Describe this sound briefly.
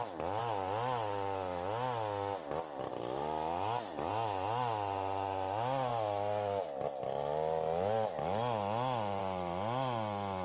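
Large STIHL two-stroke chainsaw ripping lengthwise through a coconut palm trunk, running flat out under load. Its pitch rises and falls over and over as the chain bites and frees in the cut.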